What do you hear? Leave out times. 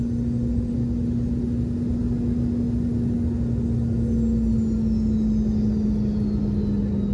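Cabin noise of a Boeing 717-200 in flight: a loud, steady drone of jet engines and rushing air.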